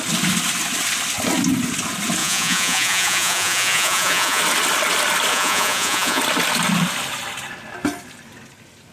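Kohler Gleam low-flow toilet flushing: water rushing and swirling down the bowl, loudest midway and dying away about seven and a half seconds in. A short sharp knock follows just after.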